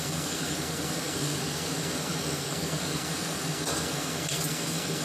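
A steady low machine hum over the faint sizzle of baingan bharta frying in a steel pot on a gas stove. Two light clicks about three and a half seconds in, as the slotted steel spoon touches the pot while chopped coriander goes in.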